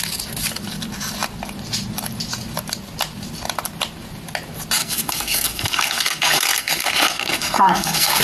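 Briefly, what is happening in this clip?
Small handmade paper envelope being unfolded and opened by hand: light crinkling and rustling of paper with many small crackles.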